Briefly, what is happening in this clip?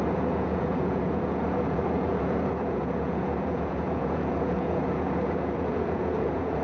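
Steady in-flight cabin drone of an Airbus A320-214 heard beside its wing-mounted CFM56-5B engine.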